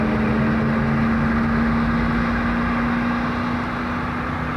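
Steady engine and traffic drone with a constant low hum, fading slowly.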